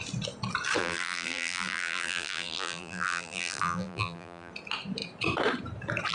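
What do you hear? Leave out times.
Close-up wet chewing and mouth smacks of a person eating chickpea curry with puri, with many irregular short clicks.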